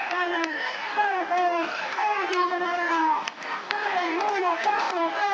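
Excited race commentator's voice calling a harness-race finish, pitched high and shouting in long drawn-out syllables.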